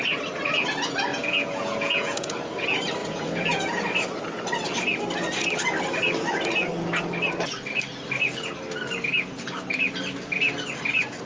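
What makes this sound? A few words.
chirping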